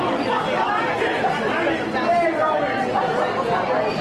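Steady chatter of many people talking at once in a crowded room, with no single voice standing out.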